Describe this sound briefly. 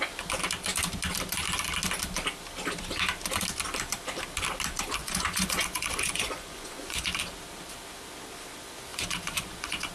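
Typing on a computer keyboard.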